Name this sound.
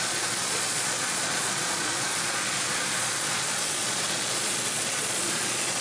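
hiss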